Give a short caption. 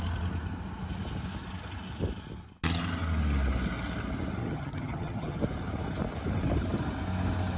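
Diesel engines of a rice combine harvester and a tracked rice carrier running steadily with a low hum.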